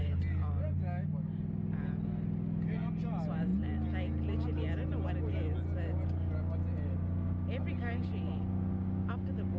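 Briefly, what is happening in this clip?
A bus engine drones steadily inside the cabin. Its pitch shifts with gear changes.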